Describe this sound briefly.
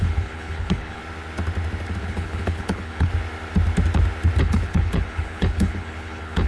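Computer keyboard typing: irregular runs of quick key clicks.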